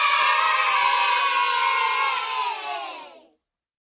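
A group of children cheering together, many voices at once, drifting slightly down in pitch and stopping about three and a half seconds in.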